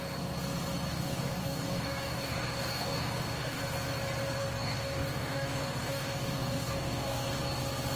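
CSX diesel-electric freight locomotive passing close by under heavy throttle: a loud, steady engine drone with a continuous high whine over it.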